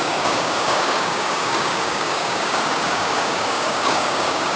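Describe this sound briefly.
Steady rushing of a waterfall, even and unbroken.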